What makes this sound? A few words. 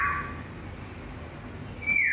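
oriole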